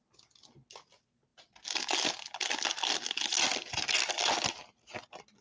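Foil wrapper of a Donruss football trading card pack crinkling and tearing as it is ripped open by hand, starting about one and a half seconds in and lasting about three seconds, with a few faint ticks of handling before and after.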